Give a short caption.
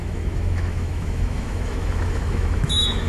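Volleyball play over a steady low rumble.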